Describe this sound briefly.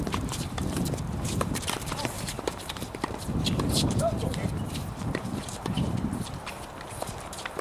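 Tennis balls bouncing and shoes on a hard court, scattered sharp knocks throughout, with indistinct voices and gusts of wind rumbling on the microphone now and then.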